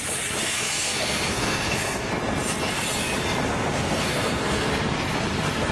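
Freight train's covered gondola cars rolling past at close range: a steady, loud rumble and clatter of steel wheels on the rails.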